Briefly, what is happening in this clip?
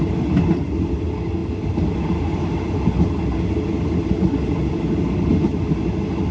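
Passenger train running on the rails: a steady, loud rumble of wheels and carriage.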